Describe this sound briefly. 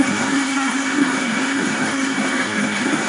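CNC router's trim-router spindle running at a steady whine as its 2 mm downcut bit cuts lettering into the sign blank.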